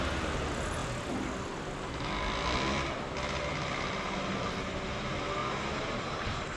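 Road-vehicle engine running close by in city traffic, its pitch gliding up and down as it moves off, with a brief high squeal near the end.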